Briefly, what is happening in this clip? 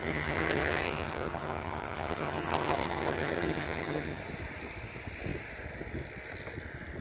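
Road and engine noise from a vehicle driving across a highway bridge, with wind rushing over the microphone.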